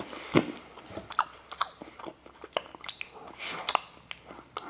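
A person chewing a bitten-off piece of white chocolate lollipop close to the microphone, with irregular small crunches and clicks.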